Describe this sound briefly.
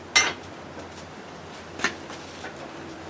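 Scattered metal knocks, clinks and rubbing as a winch and its hawse fairlead are handled and shifted on a steel front bumper.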